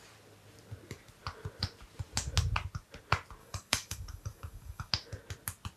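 Sharp finger snaps and clicks of an ASMR head-and-ear massage, coming in a quick, irregular run from about half a second in. Deep muffled thumps from the hands against the head come in among them around the middle.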